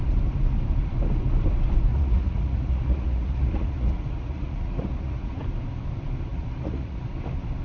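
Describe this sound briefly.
Car driving on a slushy, snow-covered road, heard from inside the cabin.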